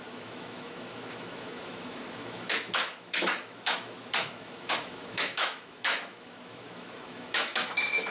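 Air hockey puck clacking against the plastic mallets and table rails in a fast rally, about ten sharp clacks in quick succession, then a few more near the end, over the steady hiss of the table's air blower. A steady high tone starts just before the end.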